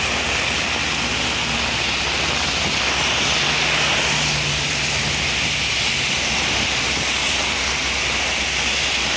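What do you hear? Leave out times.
Heavy rain pouring steadily on a street, with cars passing on the wet road and tyres swishing through water.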